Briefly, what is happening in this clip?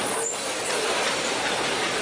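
A diesel freight locomotive runs past at close range, with a steady hum over its rumble.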